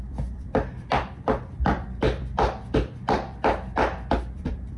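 Steady rhythmic percussive tapping on the body during self-massage, about three sharp strikes a second, working out a sore spot.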